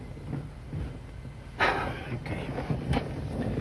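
A person's short audible breath about two seconds in, against low background noise.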